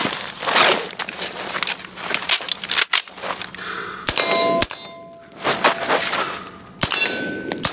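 Suppressed 8-inch .223 AR pistol with a Surefire SOCOM Mini suppressor firing four shots in two quick pairs, about halfway through and near the end, each shot followed by the ring of a struck steel target. Before the shots, rustling and scuffing as the gun is pulled from the backpack.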